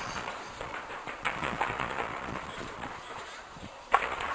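Fireworks going off from the Taipei 101 tower: a stream of pops and crackles, with one sharp, loud bang near the end, against the murmur of a watching crowd.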